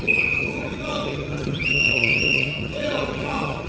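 Murmur of voices echoing in a large sports hall, with two brief high-pitched tones: a short one near the start and a longer, slightly wavering one about two seconds in.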